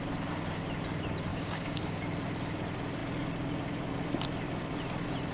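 Steady low hum of an idling car engine, with a few faint, short bird chirps over it and a single soft click a little over four seconds in.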